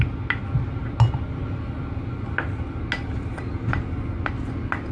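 A spatula tapping and scraping against a small glass bowl while ground turmeric is emptied out of it: about a dozen light, irregular clicks.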